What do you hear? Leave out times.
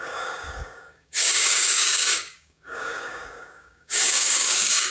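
A man doing Wim Hof method breathing: a strong, fast inhale through nose and mouth.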